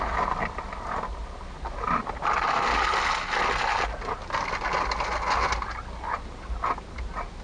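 Plastic snack bag of Cheetos crinkling as it is tipped up and handled, with a louder stretch of crinkling about two and a half seconds in and scattered small crackles after.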